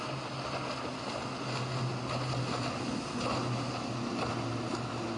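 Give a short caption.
A motorboat's engine drones steadily as it runs past.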